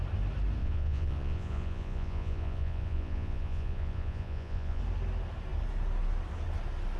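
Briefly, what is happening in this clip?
Interior of a double-decker bus on the move, heard from the upper deck: a continuous low engine and road rumble that swells and eases a little as the bus drives on.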